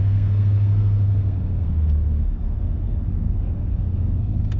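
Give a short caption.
1957 Ford Thunderbird's Y-block V8 running under way.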